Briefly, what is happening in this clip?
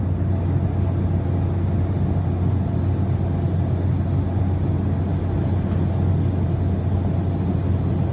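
Steady drone of an airliner's turbofan engines and rushing air, heard inside the cabin during the climb after takeoff, with a strong low hum underneath.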